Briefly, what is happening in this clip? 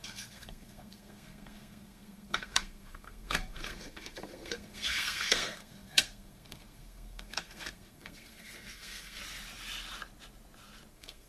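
Hands handling a CD jewel case and its paper booklet.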